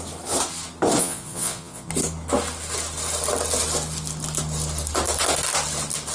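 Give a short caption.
Plastic bubble wrap crinkling as it is handled and unrolled.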